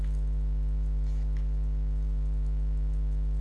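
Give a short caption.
Steady low electrical hum on the recording, with a few faint computer keyboard keystrokes as code is typed.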